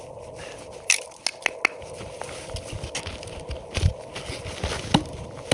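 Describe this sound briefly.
Small hatchet chopping firewood on a chopping log: about a dozen sharp wooden knocks at irregular intervals.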